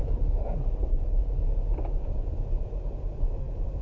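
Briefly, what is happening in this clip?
Low, steady rumble of a vehicle's engine and tyres driving slowly along a dirt track, heard from inside the cabin, with a few faint light knocks.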